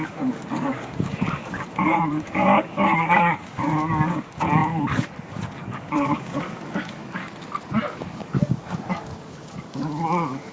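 A dog whining, a series of short, wavering cries between about a half and four and a half seconds in and again near the end.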